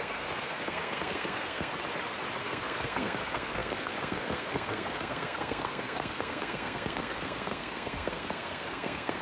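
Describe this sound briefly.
Very heavy rain pouring down steadily, with a few sharper taps scattered through it.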